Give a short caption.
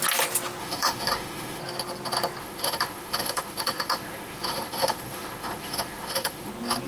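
Hand carving chisels and gouges cutting into basswood.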